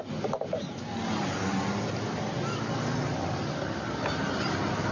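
Steady rumble of a running engine, with a few sharp metallic clicks in the first second.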